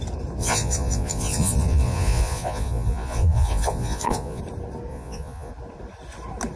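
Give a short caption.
Metal horse tack jingling and clinking as a bridle's bit and buckles are handled.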